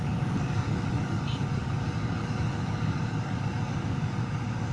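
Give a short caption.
Crane truck's heavy diesel engine running steadily.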